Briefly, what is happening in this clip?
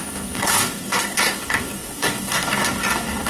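Wire cutters snipping through speaker cables.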